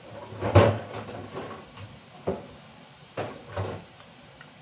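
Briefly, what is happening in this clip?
A handful of separate short knocks and clatters of a plastic fork and dishes being handled, about six in all.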